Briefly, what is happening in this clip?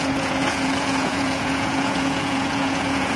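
Diesel engine of an SLM 4300 self-loading concrete mixer running steadily as its loading bucket digs into a gravel pile, with crushed stone rattling in the bucket.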